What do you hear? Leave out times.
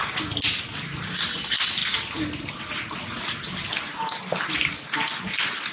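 Dry leaf litter crackling and rustling under macaques moving and foraging among fallen fruit, heard as a string of sharp little clicks.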